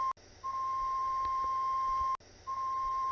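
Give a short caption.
Television test-card tone.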